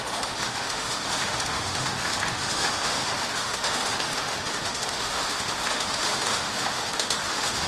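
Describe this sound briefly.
Steady rain falling during a thunderstorm, an even hiss.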